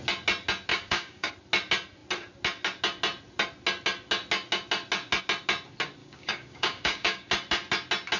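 Flat steel spatula blades chopping and striking against a steel tawa griddle: a fast run of sharp metallic clacks, about four or five a second, with a couple of short pauses. This is the tak-tak chopping of takatak-style street cooking.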